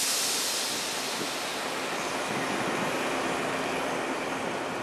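Twilight Express 24-series passenger cars rolling past, a steady rumble of wheels on rail. A hiss of air, loudest at the very start, fades over the first second.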